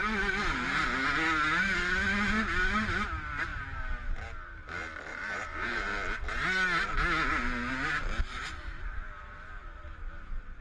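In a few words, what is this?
dirt bike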